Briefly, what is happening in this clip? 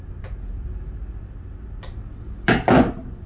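Handling noises at a work table: a few faint taps and clicks.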